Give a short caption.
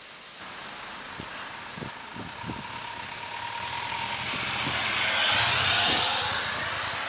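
Heavy truck tractor units hauling oversized loads driving slowly past, their diesel engines running with tyre and road noise.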